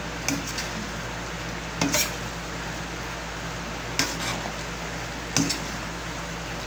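Metal ladle stirring pork and peppers through thick sauce in a stainless steel frying pan. It clinks against the pan four times, about every one and a half seconds, over a steady sizzle.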